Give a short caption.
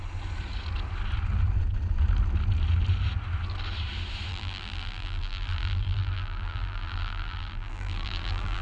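Wind buffeting a GoPro camera's microphone in paragliding flight.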